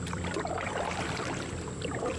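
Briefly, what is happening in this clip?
Double-bladed paddle strokes in calm water: the blades dip and splash, and water drips and trickles off them.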